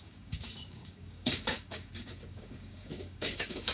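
Toy cars being handled and set on a plastic Hot Wheels parking garage: scattered light clicks and rattles in a few short clusters, the busiest near the end.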